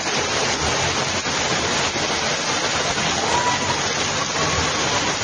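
Loud, steady rush of fast-flowing floodwater and heavy rain.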